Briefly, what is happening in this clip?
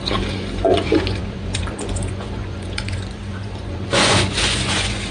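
Biting and chewing boiled corn on the cob.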